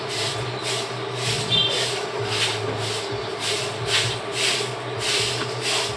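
A steady rhythmic swishing hiss, about two pulses a second, over a faint low hum, with a brief high chirp about one and a half seconds in.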